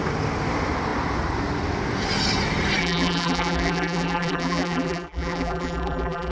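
Engine and road noise of a coach bus driving past close by, over steady traffic noise, with a stretch of hiss about two and a half seconds in. The sound cuts out for a moment about five seconds in.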